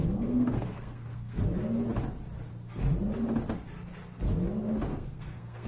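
Large bronze church bell, cast by Cavadini in 1931, swinging full-circle in a wooden frame. Its clapper strikes about every one and a half seconds, and a deep, steady hum (the great bell's low B-flat) rings on between strokes.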